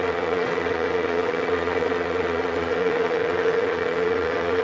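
Metal lathe running steadily, the workpiece spinning in the chuck, with a steady hum and an even whine. There is no change in the sound while the tool is brought up for the taper cut.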